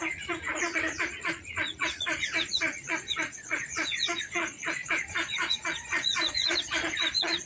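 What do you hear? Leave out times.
A flock of chicks cheeping without a break, many short, high peeps overlapping into a dense, rapid chatter.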